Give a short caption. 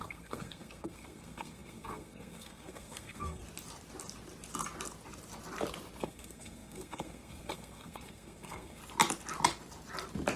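Old English Sheepdog puppy chewing a whole-quail treat.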